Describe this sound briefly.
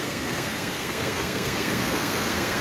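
Rushing water of a small, fast river pouring over rocks in a little waterfall.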